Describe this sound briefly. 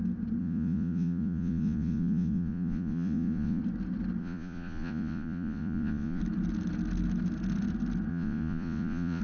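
Mazda Miata's four-cylinder engine running hard at track speed, its note fairly steady, heard from inside the open cockpit with wind rushing past the top-down car.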